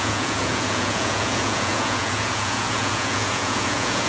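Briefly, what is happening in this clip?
Automatic rollover car wash at work: rotating brushes scrubbing a car under water spray, a steady rushing hiss over a low machinery hum.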